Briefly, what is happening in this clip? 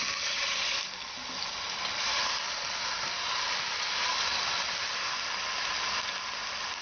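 A thick block of meat sizzling in hot oil in a frying pan.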